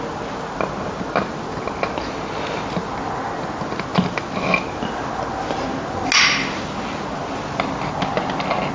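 Light metal clicks and knocks as the gear selector housing of a Chevrolet Lanos five-speed manual gearbox is handled and offered up to the gearbox casing, with one loud sharp metallic clank about six seconds in.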